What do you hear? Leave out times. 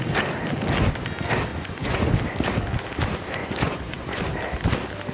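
Pony's hooves cantering on a sand arena surface.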